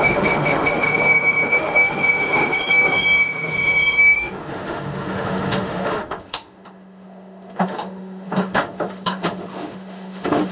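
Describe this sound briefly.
A race car running loudly.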